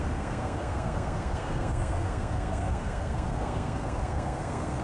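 Outdoor ambience: a steady low rumble throughout, with two faint high chirps near the middle.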